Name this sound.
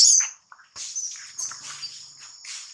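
monkey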